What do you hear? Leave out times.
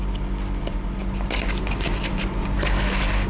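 A paper sachet of whipped-cream powder being torn open by hand: small ticks and crinkles.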